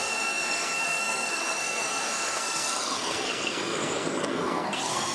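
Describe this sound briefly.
Cordless drill spinning a brass wire wheel against torch-heated sheet steel, rubbing brass onto the hot metal, over the steady hiss of a handheld gas torch.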